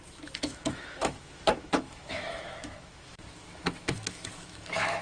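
Wood fire crackling inside a clay tandoor, with irregular sharp pops and snaps, while naan dough is patted onto the oven's inner wall with a couple of soft, brief rustles.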